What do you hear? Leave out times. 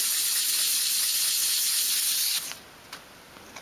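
Fine-grade sandpaper rubbed by hand in small circular motions over a thin sheet of wood, a steady scratchy hiss as the surface is sanded all over before wood dye.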